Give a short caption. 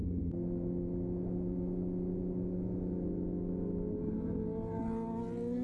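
A motorcycle engine heard from on the moving bike, over wind rush.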